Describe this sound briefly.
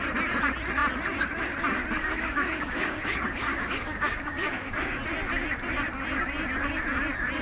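A flock of domestic ducks calling continuously, many overlapping calls at once in a steady chatter.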